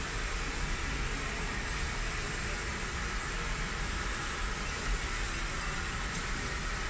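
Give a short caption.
Electric hair clippers and a T-blade trimmer buzzing as they cut short hair and shave a line design into the side of the head.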